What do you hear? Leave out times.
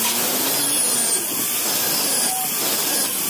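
Angle grinder with a cutting disc cutting into the steel of a Bajaj auto rickshaw's magneto flywheel: a steady grinding hiss with a high whine that falls in pitch again and again.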